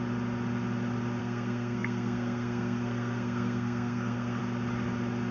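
Steady electrical mains hum, with a faint click about two seconds in.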